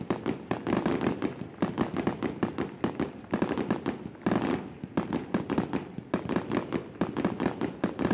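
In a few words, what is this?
fireworks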